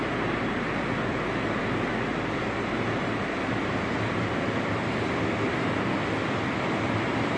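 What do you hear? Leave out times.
Steady, even rushing noise of production-line machinery running, such as the blower fans over a French-fries line's mesh conveyor.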